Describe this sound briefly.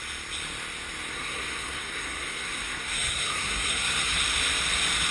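Trials motorcycle engine revving up and down in quick bursts while it picks its way up a rocky stream bed, with knocks from the rocks.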